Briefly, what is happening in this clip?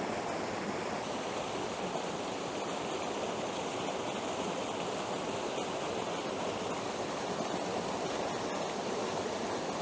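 Small waterfall in a woodland brook, water cascading over mossy rocks into a pool: a steady rushing din of falling water.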